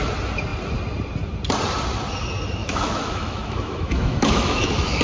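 Badminton rackets striking a shuttlecock in a rally: a few sharp, spaced-out knocks over the steady background of a large sports hall.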